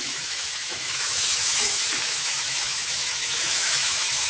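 Marinated chicken pieces sizzling as they shallow-fry in coconut oil in a nonstick pan, turned over with a spoon. The hiss grows louder about a second in.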